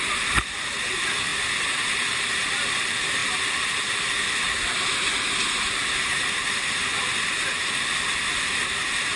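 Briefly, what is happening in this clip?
A mountain stream rushing steadily down a rocky gorge in small waterfalls.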